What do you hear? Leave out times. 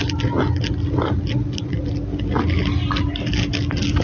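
Biting and chewing a raw small round purple brinjal (eggplant): a run of crisp, irregular crunches. A faint steady hum sits underneath.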